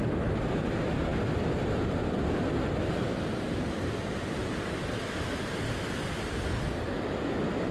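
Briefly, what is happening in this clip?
Ocean surf breaking and washing over rock ledges.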